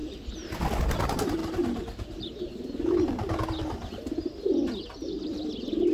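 Racing pigeons cooing: repeated low, wavering coos, one after another.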